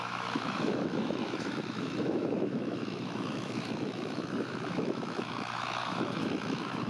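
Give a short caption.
Light propeller aircraft noise: the rushing, swelling whoosh of a small electric aeroplane's propeller passing overhead, with the low steady drone of piston-engined planes heard beneath it.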